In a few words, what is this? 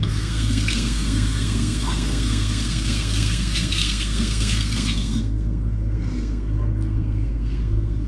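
water faucet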